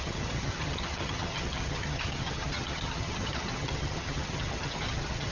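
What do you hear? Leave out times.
Computer keyboard typing: irregular key clicks as a line of text is typed in.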